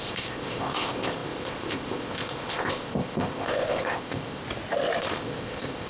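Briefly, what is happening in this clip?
Hands handling cardstock and a handheld adhesive tape dispenser laying tape on a small paper square: scattered light clicks and short paper rustles.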